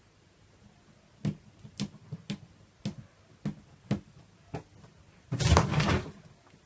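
Cat pawing at the lid of a fabric storage box: a run of light, irregular taps and scrapes, then a louder scuffle about five seconds in.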